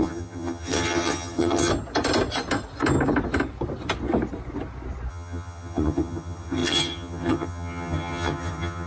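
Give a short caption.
Steel bandsaw blade being worked onto the band wheels of a Norwood HD36 sawmill: irregular metallic clinks, rattles and scrapes as the blade knocks against the wheels and frame.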